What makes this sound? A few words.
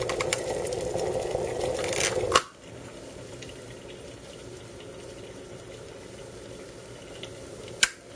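electric kettle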